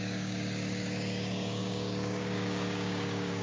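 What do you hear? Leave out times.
Snowcat engine running steadily as it drives up a snowy trail, its pitch holding nearly even with slight dips.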